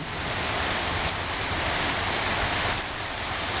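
Steady rain falling, an even hiss at a constant level.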